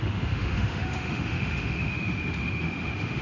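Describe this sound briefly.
Busy street ambience.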